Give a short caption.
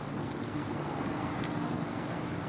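Chopped ham and scrambled eggs sizzling on a hot electric griddle: a steady hiss with scattered little pops, over a low steady hum.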